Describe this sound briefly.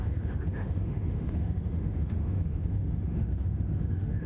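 Steady low rumble of an Airbus A321's engines and airframe, heard inside the cabin over the wing as the jet taxis onto the runway.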